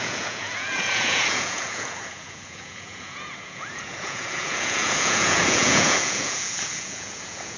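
Small waves washing up on a sandy beach. The surf swells twice, the second wash about six seconds in the loudest.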